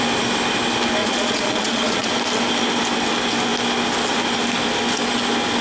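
Steady hum and hiss of room tone, with a few faint light clicks.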